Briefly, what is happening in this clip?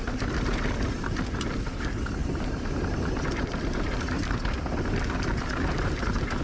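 Mountain bike riding fast down a dry dirt trail: a steady rush of wind on the camera's microphone and tyre noise on the dirt, with frequent small rattles and knocks from the bike over the bumps.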